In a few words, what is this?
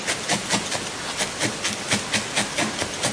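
felting needle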